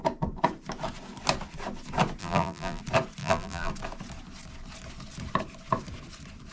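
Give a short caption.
Hand tools working on a bathroom wall outlet: a screwdriver backing out screws, with plastic and metal clicks, taps and scraping as a heat-damaged duplex receptacle is worked loose and pulled from its box.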